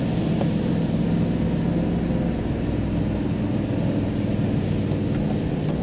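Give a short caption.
Chevrolet Silverado pickup driving on beach sand, heard from inside the cab: a steady engine and tyre drone.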